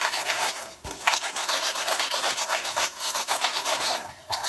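Pruning saw cutting through a rigid foam board with fast back-and-forth strokes, a dry rasping scrape that pauses briefly twice.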